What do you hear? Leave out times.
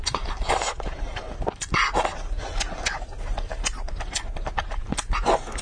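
A person slurping and chewing noodles from a spicy broth close to a clip-on microphone: a string of wet slurps and mouth noises.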